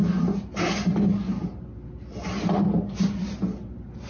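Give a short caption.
Hand rabbet plane cutting a rabbet along a wooden frame strip: a run of short, quick strokes, each a brief rasping hiss as the blade takes a shaving, some coming several in a row.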